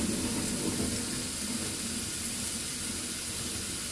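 Pieces of meat frying in a pan turned down to low heat, giving a steady, quiet sizzling hiss.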